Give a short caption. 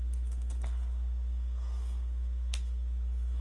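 Computer keyboard typing: a few scattered, separate keystroke clicks over a steady low hum.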